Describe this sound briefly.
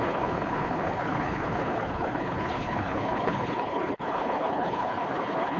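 CAT 621F wheel tractor-scraper's diesel engine running steadily at idle, with a constant whine over the engine noise.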